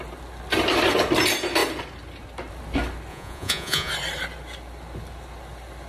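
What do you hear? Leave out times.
A spatula stirring and scraping chicken pieces around an enameled cast-iron Dutch oven in two bouts, with a light sizzle under it as the chicken browns.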